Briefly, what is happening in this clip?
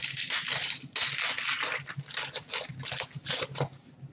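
Hockey trading cards handled by hand: two stretches of quick papery rustling and clicking as cards slide and flick through a stack, with scattered single card clicks between them.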